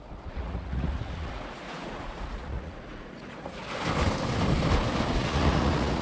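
Small sea waves breaking and washing up a sandy shore, with wind buffeting the microphone. The surf grows louder about four seconds in as a wave breaks and runs up the sand.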